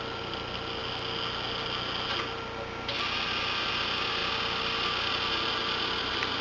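Small pan-tilt gear motors of a homemade azimuth-elevation antenna rotor running with a steady hum as the arm swings, louder from about two and a half seconds in. The sound cuts off suddenly near the end.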